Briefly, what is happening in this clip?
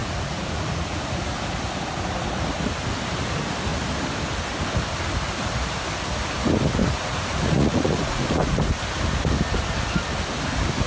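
Waterfall splashing steadily into a pool.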